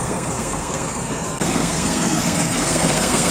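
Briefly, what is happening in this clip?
Tractor diesel engine running steadily under load as its tractor-mounted reaper cuts standing wheat, the engine mixed with the clatter of the cutter bar.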